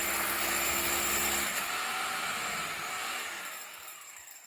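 Corded electric hammer drill boring through a masonry wall with a long bit, running loud and steady, then gradually tailing off over the last two seconds.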